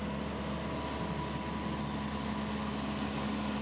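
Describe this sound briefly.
John Deere excavator's diesel engine running steadily with a constant hum.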